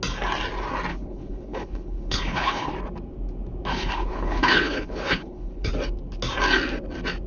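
A spoon stirring beef pares in a stone-coated pot, scraping against the pot in a string of uneven strokes, roughly one a second, while cornstarch thickens the broth.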